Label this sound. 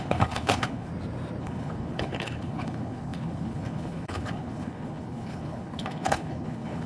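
hand tools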